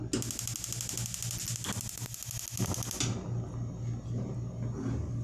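Gas stove's electric spark igniter clicking rapidly as a burner is lit, a fast, even train of sharp clicks lasting about three seconds and stopping just past the middle.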